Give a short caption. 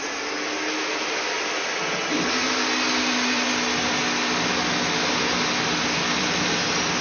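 An electric motor switches on suddenly and runs steadily with a humming tone. It gets louder in a few stretches.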